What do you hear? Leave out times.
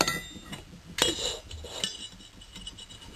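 A handful of sharp metal clinks and knocks, some ringing briefly, as a steel can is lifted off a steel plate and a metal hot cap is set down under the plunger of a dial test indicator.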